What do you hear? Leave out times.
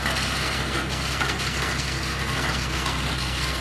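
Massey Ferguson tractor's engine and a John Deere 330 round baler running steadily.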